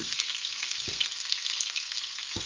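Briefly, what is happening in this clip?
Garlic and onions sizzling in hot oil in a nonstick pan.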